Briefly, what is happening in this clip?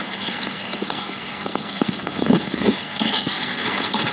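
Mutton and potato pieces sizzling in hot oil in a black kadai while a metal spatula stirs them, scraping and knocking against the pan at irregular moments. The meat is at the kosha stage, being fried down in oil and spices.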